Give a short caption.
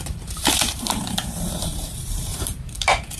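Wrapper of a disposable nasal sampling swab being torn and peeled open, with crinkling and a few sharp clicks.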